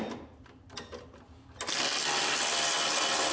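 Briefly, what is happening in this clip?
Cordless 3/8-inch electric ratchet with a brushed (not brushless) motor: a few clicks and knocks as it is set on a bolt.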